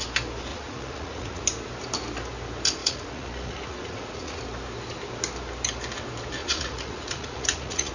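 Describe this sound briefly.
Scattered small clicks and knocks of a plastic clock case and its circuit board being handled and worked loose.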